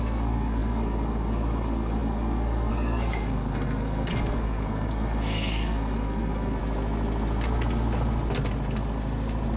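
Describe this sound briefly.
Excavator's diesel engine running steadily under load while the hydraulics work the boom and bucket, digging a trench in wet mud, with scattered knocks and clanks from the bucket.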